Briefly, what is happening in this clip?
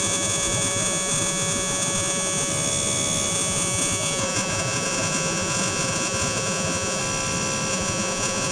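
Small circulation pump and ultrasonic tank running together.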